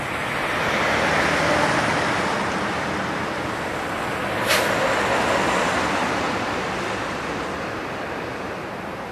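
Diesel locomotive engine running with a low hum as it approaches hauling a freight train, under a steady rush of road-traffic noise. A single sharp click about four and a half seconds in.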